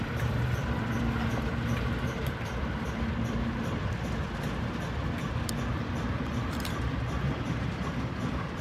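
Diesel shunting locomotive's engine running with a steady low hum as it slowly pulls a rake of open wagons away, with faint regular wheel clicks and a couple of sharp metallic clanks about two-thirds of the way through.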